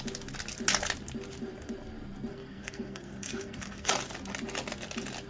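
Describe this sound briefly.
Foil wrapper of a Panini Select basketball card pack crinkling and tearing as it is ripped open by hand: faint, scattered rustles.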